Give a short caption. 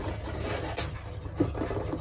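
Thin PVC wall panel being pressed and fitted against the wall by hand.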